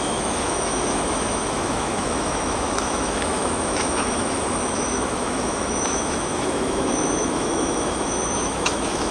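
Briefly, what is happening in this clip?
Forest insects.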